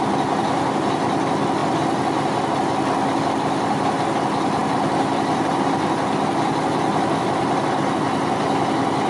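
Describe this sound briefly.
Diesel engine of a 2007 Mack CV713 winch truck idling steadily.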